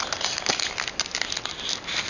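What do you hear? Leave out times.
A Pokémon trading card booster pack's wrapper crinkling and being torn open by hand.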